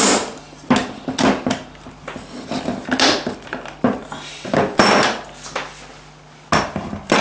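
Metal and plastic parts of a Mercedes W202 automatic gear selector assembly clicking and knocking as it is worked with hand tools during reassembly. There is a string of sharp clicks, the loudest about four and a half seconds in, and a short silent break near the end.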